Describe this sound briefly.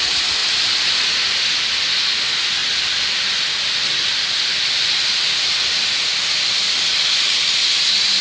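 Many battery-powered Power Trains toy trains running at once on plastic track: a steady, high-pitched whir of small motors and wheels that blends into a hiss.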